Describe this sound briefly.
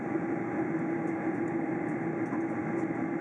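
Steady cabin noise inside a Boeing 777-300 in flight, heard at the window beside the wing-mounted jet engine: a constant roar of engine and airflow with a steady low hum running through it.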